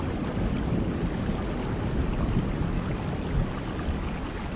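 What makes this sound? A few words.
thunderstorm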